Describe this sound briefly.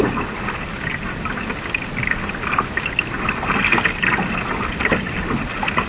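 A racing canoe under way, heard from its deck: water splashing and gurgling along the hull, with irregular small splashes from paddle strokes.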